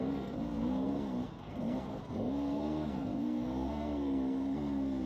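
Dirt bike engine riding hard, its revs rising and falling over and over as the throttle is rolled off and opened again through the turns.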